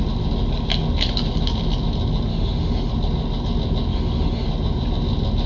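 A Pringles Wavy potato chip crunching as it is bitten and chewed: a few short sharp cracks about a second in. Under it, a steady low rumbling noise.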